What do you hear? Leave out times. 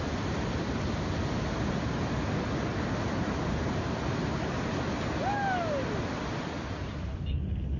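Surf washing up on a pebble beach, a steady rush of breaking waves.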